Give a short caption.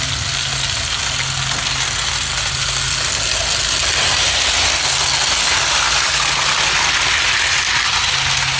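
Lionel No. 8 toy electric locomotive running on metal track pulling tinplate cars: a steady electric motor hum with the rumble of wheels on the rails.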